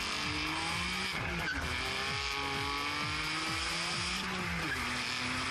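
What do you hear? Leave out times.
BMW M3 sedan's 3-litre twin-turbo inline-six heard through its quad exhaust, accelerating hard.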